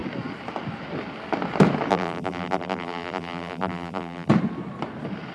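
Fireworks display: two loud shell bursts about two and a half seconds apart, with smaller pops and crackles in between.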